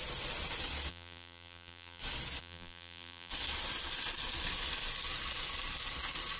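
Potato omelette sizzling in hot oil in a frying pan, a steady hiss, over a low steady hum.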